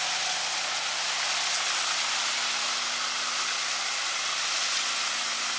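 Ride-on concrete power trowel running steadily: a constant engine hum under an even hiss.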